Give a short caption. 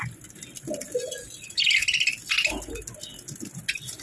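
A flock of budgerigars chirping and chattering in short, irregular bursts.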